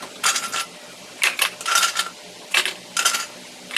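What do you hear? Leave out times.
Irregular clinks, clicks and knocks of coffee-brewing gear being handled and set down on a tabletop, including a glass coffee server.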